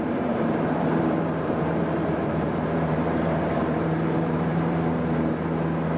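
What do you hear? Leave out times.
Cessna 150's Continental O-200 four-cylinder engine and propeller heard from inside the cabin.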